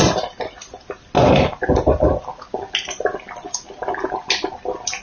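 Banana-flower vadai deep-frying in hot oil in an aluminium kadai: a soft, uneven sizzle with scattered small crackles, the flame turned low so they cook through. Two louder moments, about a quarter second and one and a half seconds in, come as the slotted ladle moves through the oil.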